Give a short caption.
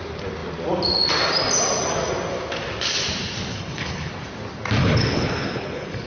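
Basketball court sounds in a large echoing gym: a few short, high sneaker squeaks on the hardwood floor, a basketball bouncing, and indistinct voices of players.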